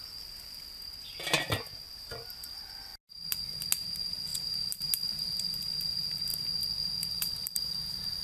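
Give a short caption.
Crickets trilling steadily on one high pitch, with scattered sharp crackles.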